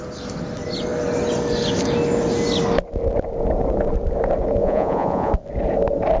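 Low rumbling water and handling noise from a Samsung W300 camera held underwater in a pond and swung through the water, with a thin steady hum under it and a sharp knock about two and a half seconds in.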